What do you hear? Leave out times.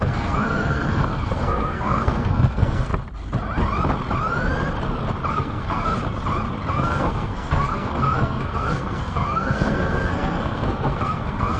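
RC car driving on pavement, heard from a camera on board: the motor and gears whine in repeated rising and falling sweeps as the throttle is worked, over a rough rumble of tyres on the path.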